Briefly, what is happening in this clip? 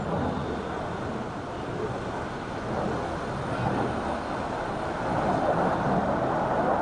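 Jet roar of the JF-17 Thunder's single Klimov RD-93 turbofan as the fighter flies display manoeuvres overhead.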